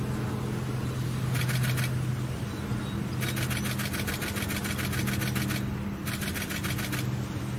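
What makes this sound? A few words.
camera shutter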